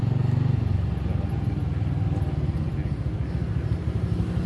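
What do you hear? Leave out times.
Two-wheeler's engine running while riding along a street, with wind rumbling unevenly on the microphone.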